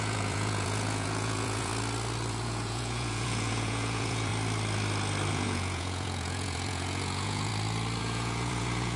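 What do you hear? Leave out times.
New Holland 3630 tractor's three-cylinder diesel engine running hard as it pulls a cultivator through the soil.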